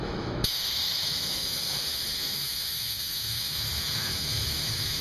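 A steady high-pitched hiss that starts suddenly about half a second in and cuts off near the end.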